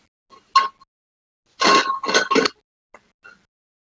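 Short knocks and clinks of objects being handled close to the microphone: one about three quarters of a second in, then a quick run of three about two seconds in.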